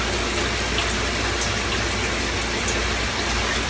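Steady hiss of running shower water, with faint squishing of shampoo lather as it is worked through hair.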